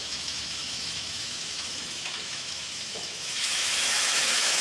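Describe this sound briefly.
A fork with a lemon half stirs and scrapes through hot caramel in a pan with a few short sizzling strokes.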